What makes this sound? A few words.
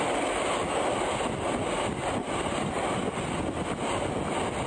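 freight train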